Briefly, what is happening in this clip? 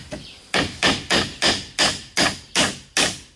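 A hatchet striking wooden roof planks.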